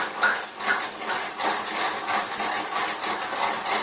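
Small model steam engine just started and running, with a rapid rhythmic chuffing and clatter as it drives a Meccano model.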